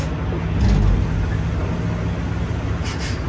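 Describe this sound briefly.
Semi truck's diesel engine running with a steady low hum.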